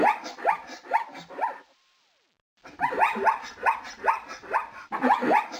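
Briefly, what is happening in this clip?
A dog barking in quick series.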